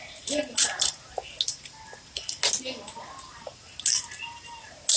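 Crab leg shells being cracked and picked apart by hand: a scatter of sharp, high clicks and crackles, with the loudest cluster near the end.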